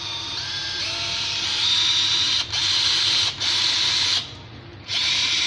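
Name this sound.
cordless drill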